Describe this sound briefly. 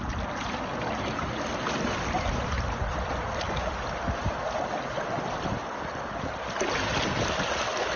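Wind buffeting the microphone over seawater washing and lapping against shoreline rocks, a steady rushing noise that shifts abruptly in character a few times.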